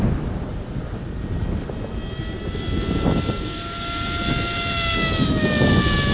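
Electric motor and propeller of a Flybot Mini Race Wing whining overhead, running at about half throttle, on a 4S battery. The whine holds a steady pitch, then slides down about five seconds in as the wing passes. A low wind rumble buffets the microphone throughout.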